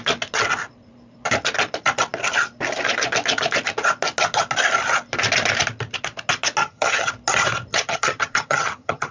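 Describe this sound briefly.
Metal spoon stirring a flour-and-water batter in an old metal pot, scraping and clicking against the pot's sides and bottom in quick repeated strokes.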